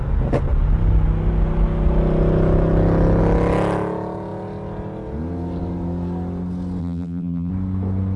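A Holden Commodore ute's engine and exhaust accelerating past, its note climbing and then dropping away as it goes by about three and a half seconds in. After that comes a steady engine drone from inside a car at highway speed, which steps up once in pitch about halfway through.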